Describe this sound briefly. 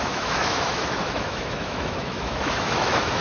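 Sea surf washing against a rocky shore, rising and falling in swells, with wind rumbling on the microphone.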